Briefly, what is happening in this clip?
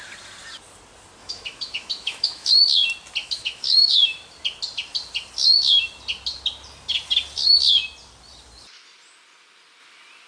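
Blyth's reed warbler singing. First comes a long run of short, downward-slurred high notes, repeated steadily.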